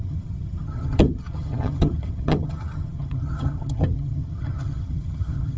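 Several sharp knocks and clicks from work inside a junked van, the loudest about a second in, over a steady low rumble.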